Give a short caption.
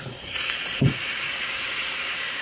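A long draw on a sub-ohm vape on an iStick 30 watt mod.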